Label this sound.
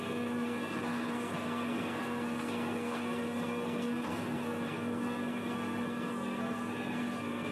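excavator engine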